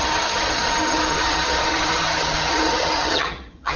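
Homematic KeyMatic motorised door lock's electric motor running steadily as it turns the lock cylinder to lock the door, stopping about three and a half seconds in, with a brief further whir near the end.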